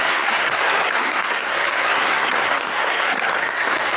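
A large audience of about 2000 people applauding steadily in a big hall.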